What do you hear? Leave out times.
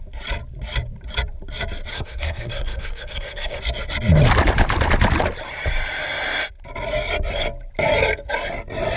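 Hand scraper rasping hard marine growth off a boat propeller's blades underwater, in quick repeated strokes, heard through the water.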